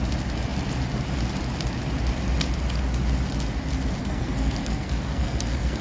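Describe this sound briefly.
Dry brush burning in a metal burn barrel: flames crackling with frequent sharp pops over a steady low rumble.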